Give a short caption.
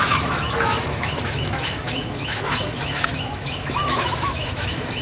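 Knife slicing thin pieces off a green mango into a steel bowl, a run of short crisp cutting clicks. Birds chirp and call now and then in the background.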